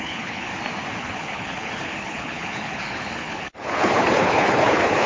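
Fast river water rushing steadily. After a cut about three and a half seconds in, the rushing becomes much louder.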